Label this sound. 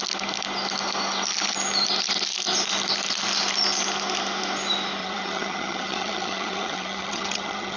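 rustling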